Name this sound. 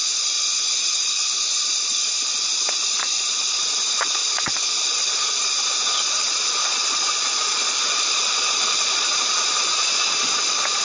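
ambient hiss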